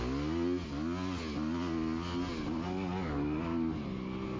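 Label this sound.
dirt bike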